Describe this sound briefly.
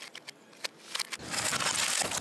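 A white plastic MacBook being smashed: hammer blows, cracking and crunching plastic and metal, and pieces breaking apart and scattering on asphalt.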